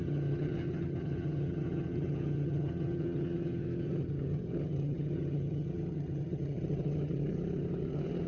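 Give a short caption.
Motorcycle engine running while riding.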